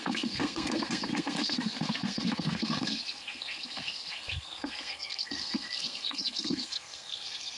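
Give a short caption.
Small songbirds chirping and singing.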